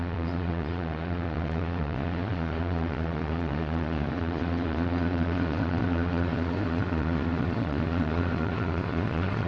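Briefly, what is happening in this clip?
Pakistan Railways ZCU-20 diesel locomotive's Caterpillar diesel engine running steadily as the locomotive inches up to the train's coaches for coupling.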